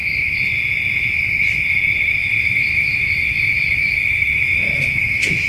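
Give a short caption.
Night chorus of crickets: one steady high trill.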